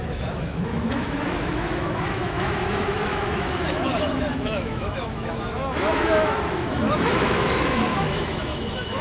Pl. du Peuple, Saint-Étienne, France - St-Etienne (42000)
St-Etienne (42000)
Manifestation des "Gilets Jaunes"
Auvergne-Rhône-Alpes, France métropolitaine, France, 8 December 2018, 14:00